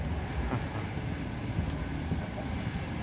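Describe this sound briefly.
Running noise of an Italo AGV high-speed train heard from inside the carriages and the vestibule between them: a steady rumble and rush, with scattered light clicks and knocks.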